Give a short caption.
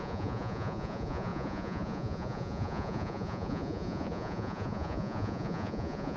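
Steady wind rush on the microphone of a motorcycle ridden at highway speed, with the bike's engine running evenly underneath.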